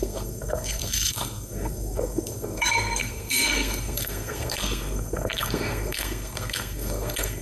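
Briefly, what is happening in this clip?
Close-miked chewing of soft, sambar-soaked idli: a run of wet mouth clicks and smacks.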